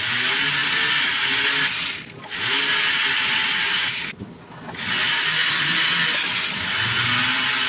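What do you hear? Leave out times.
Small cordless rotary tool running with a steady high whine.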